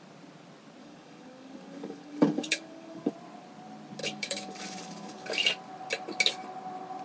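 Light clinks and taps of glass or ceramic, as a paintbrush knocks against a water jar or palette: a scattered run of sharp clinks from about two seconds in to near the end. Under them a faint whine rises from about one and a half seconds in and then holds steady.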